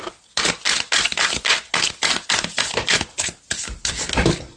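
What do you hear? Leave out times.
A deck of tarot cards being shuffled by hand.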